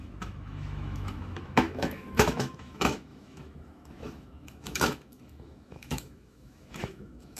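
Irregular sharp clicks and taps of a plastic tablet casing and its circuit board being handled and set down on a table, the loudest cluster about two to three seconds in.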